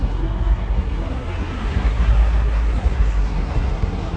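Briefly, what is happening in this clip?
Rainy street ambience.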